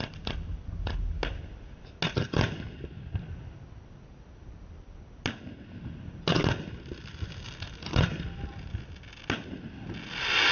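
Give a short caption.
Fireworks display: aerial shells and multi-shot cakes going off in irregular sharp bangs.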